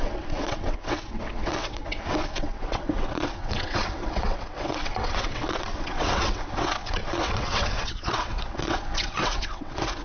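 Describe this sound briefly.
Ice dusted with matcha powder being bitten and chewed close to a clip-on microphone: a continuous run of crisp crunches and crackles.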